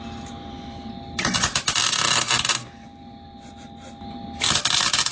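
MIG welder laying two short tack welds, the arc crackling and spitting for about a second and a half, then again for under a second near the end.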